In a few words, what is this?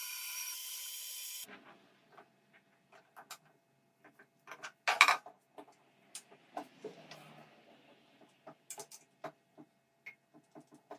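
milling machine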